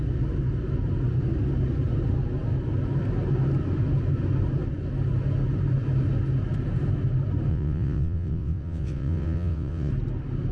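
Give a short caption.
Steady low rumble of a car driving, engine and tyre road noise heard from inside the cabin.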